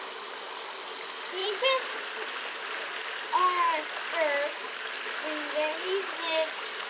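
Humboldt penguins calling in short, pitched cries that bend up and down, several of them, clustered around one and a half, three and a half and five and a half to six and a half seconds in, over a steady rush of running water.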